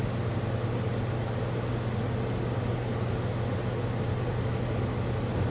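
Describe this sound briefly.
Steady rush of storm wind and rain, with a low rumble underneath that does not let up.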